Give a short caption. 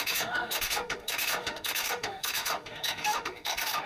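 Hydraulic bottle jack pumped by its handle.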